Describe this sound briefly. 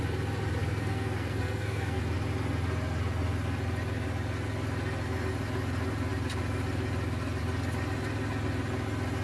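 Yanmar YM1300 compact tractor's diesel engine running steadily under load, driving a rotary mower through grass, heard from inside the cab.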